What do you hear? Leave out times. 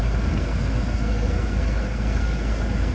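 Wind buffeting the microphone.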